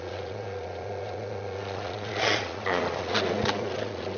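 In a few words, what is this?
potter's wheel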